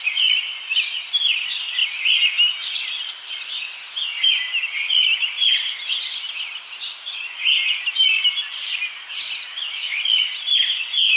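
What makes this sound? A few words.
birds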